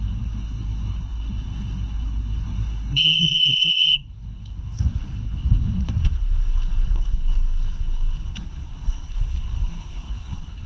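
A single high-pitched signal blast, held steady for about a second, sounded from a coach boat as a start signal. Before it the boat's outboard motor runs steadily; after it there is wind and water splashing against the hull.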